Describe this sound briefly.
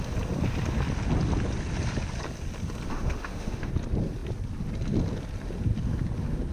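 Wind buffeting the camera microphone over the rumble and rattle of a Vitus Mythique mountain bike riding fast down a rough dirt and gravel trail, with many small clicks and knocks throughout.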